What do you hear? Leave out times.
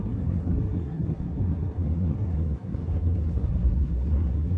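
Jet airliner engines heard from inside the cabin at a window seat over the wing: a steady deep rumble with a constant engine whine, the level shifting a few times.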